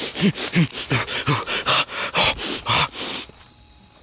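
Dogs barking fast and over and over, about three barks a second, stopping suddenly about three and a half seconds in.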